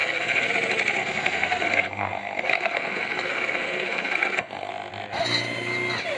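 Corded electric hand drill running under load, boring a concealed-hinge cup hole into a wooden cabinet door panel: a steady motor whine with cutting noise, easing briefly about four and a half seconds in and stopping near the end.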